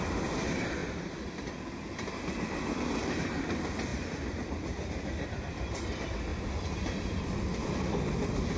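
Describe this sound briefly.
Freight train cars, mostly covered hoppers, rolling past close by.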